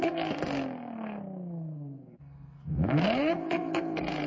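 Nissan 350Z's V6 free-revved twice, each rev rising sharply and falling away, with sharp pops and crackles from the exhaust as the revs drop. The engine is being revved to make the exhaust shoot flames.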